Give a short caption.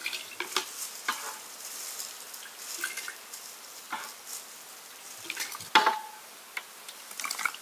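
A metal ladle scooping white grape jam from an enamel basin and tipping it into a metal funnel: scattered light clinks and scrapes of metal on enamel and metal, with syrup dripping and pouring.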